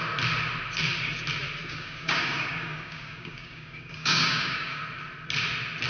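Volleyballs being struck and bouncing on a wooden gym floor: a string of sharp, irregular smacks and thuds, each ringing on in the echo of the large hall.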